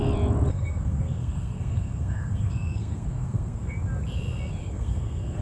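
Birds chirping in short calls every second or so over a steady low rumble, with a faint steady high-pitched whine. A louder hum stops abruptly about half a second in.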